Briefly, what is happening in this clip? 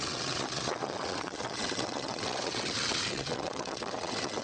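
Side-by-side off-road vehicle's engine running under load as it crawls up a steep rock slope, its pitch rising and falling with the throttle.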